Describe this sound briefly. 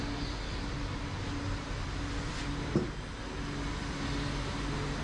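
Steady hum inside a Chennai Metro train carriage standing at a station.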